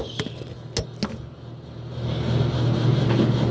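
A few knocks from the phone being handled, then a bathroom sink tap is turned on and water runs steadily into the basin from about halfway through.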